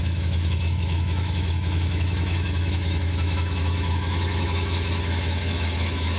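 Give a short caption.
Hot-rod small-block Chevy V8 with a great big cam and high compression, in a 1964 Chevy Nova SS, idling loud and steady.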